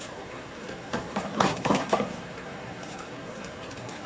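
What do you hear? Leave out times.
Tongs and a plate clinking and knocking against a cooking pot as a fish head is lowered into curry.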